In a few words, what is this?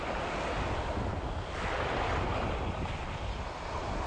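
waves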